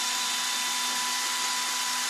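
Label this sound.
table saw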